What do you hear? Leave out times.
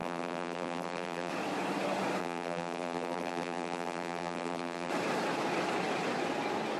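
Outdoor street ambience.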